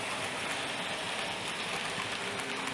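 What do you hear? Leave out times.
OO gauge model train coaches rolling past on the track.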